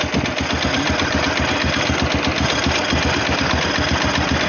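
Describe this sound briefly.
Honda XR200's air-cooled single-cylinder four-stroke engine idling steadily, with a rapid, even beat of firing pulses.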